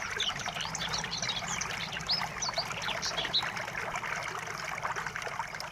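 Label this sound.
river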